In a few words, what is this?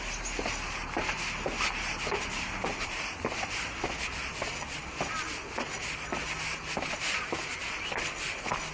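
footsteps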